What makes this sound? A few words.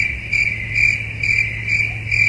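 cricket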